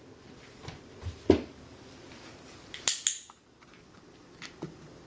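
A few light knocks and clicks from a kitten playing fetch with a small toy: a dull thump about one and a half seconds in and a sharper click with a brief clatter about three seconds in, then a couple of faint ticks.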